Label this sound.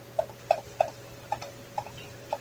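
computer mouse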